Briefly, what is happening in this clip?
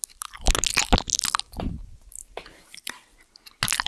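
Intense close-miked ASMR ear-eating mouth sounds: wet, crackling mouth clicks made right against a binaural microphone's ear.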